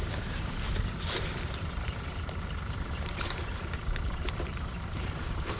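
Boat motor running steadily: a low rumble with a faint whine over it, and a few light knocks.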